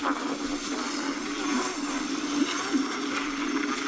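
Laotie ES19 electric scooter under throttle: a steady motor whine that wavers slightly in pitch, with its tyres rolling over a trail covered in leaves.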